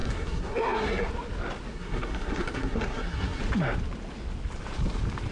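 Mountain bike riding down a rough, wet trail: wind rushing over the microphone, with the bike rattling and knocking over the ground. About half a second in, a disc brake gives a short, flat squeal lasting about half a second.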